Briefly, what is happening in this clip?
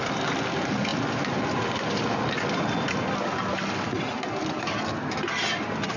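Eggs being cracked one after another against the rim of a plastic tub and emptied into it: irregular sharp taps and cracks over a steady hiss.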